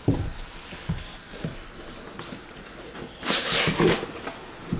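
Cardboard shipping case being handled: a few light knocks, then a louder scraping rustle of the cardboard flaps being opened about three and a half seconds in, and another knock near the end.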